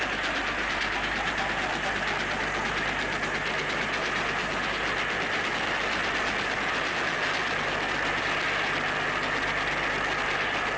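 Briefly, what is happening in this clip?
A train running, a steady noise that holds the same level throughout, over a low steady hum.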